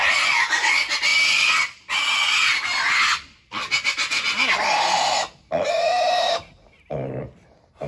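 Piglet squealing in four long, shrill screams of one to two seconds each while held upside down for castration. Near the end the cries turn into shorter, quieter, lower sounds.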